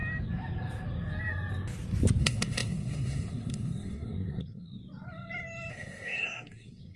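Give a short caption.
Domestic cat meowing.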